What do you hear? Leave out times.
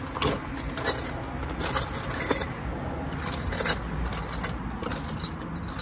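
Small metal pieces clinking and jangling as they are handled and rummaged through: a run of irregular sharp clinks over a low steady rumble.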